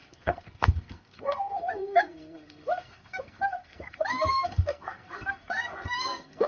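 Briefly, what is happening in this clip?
24-day-old puppies tearing and chewing at raw meat on the bone: scattered sharp clicks of chewing.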